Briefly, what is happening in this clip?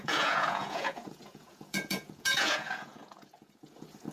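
Metal ladle stirring and scraping rice and chicken in a large aluminium biryani pot, with scattered sharp clinks of metal on metal. A faint sizzle of the simmering pot runs underneath; the seeraga samba rice has just gone in.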